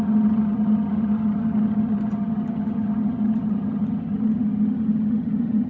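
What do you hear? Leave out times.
Loud, steady droning hum inside a Scania K230UB city bus.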